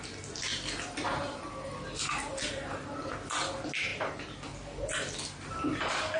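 Close-up wet mouth sounds of eating fufu with bitter leaf soup by hand: chewing, with about eight short wet smacks and clicks at irregular intervals.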